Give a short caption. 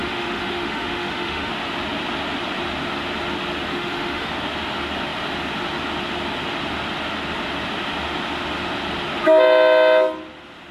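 SRT Sprinter diesel railcar idling at the platform with a steady engine hum.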